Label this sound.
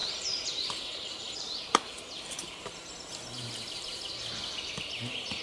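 knife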